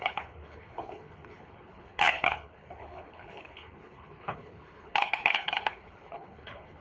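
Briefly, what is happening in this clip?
Plastic pop tubes being stretched and squashed by hand: an irregular run of sharp pops and clicks as the ribbed segments snap open and shut.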